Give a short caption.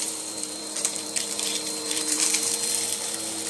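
Vacuum cleaner running steadily, its motor hum wavering slightly in pitch, with crunching and crackling as it sucks up dirt.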